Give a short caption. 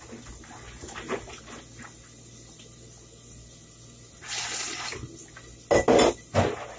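Pots, pans and cutlery clattering and clanking as they are handled at a kitchen stove and counter, in irregular bursts with a few sharp clanks.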